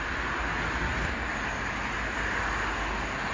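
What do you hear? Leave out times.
Continuous rush of road traffic from a busy main road, steady throughout with a low rumble underneath.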